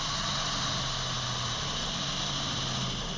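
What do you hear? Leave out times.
Porsche 911 GT3 Cup race car's flat-six engine at high revs, heard from on board, its pitch stepping down and back up with gear changes.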